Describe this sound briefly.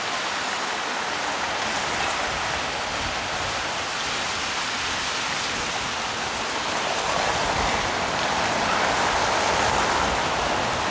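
Steady hiss of heavy rain falling on pavement.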